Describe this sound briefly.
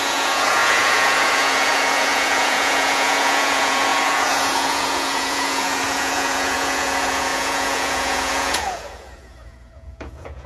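Handheld hair dryer running steadily.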